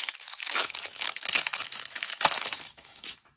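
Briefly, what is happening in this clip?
A foil trading-card booster pack being torn open and crinkled by hand.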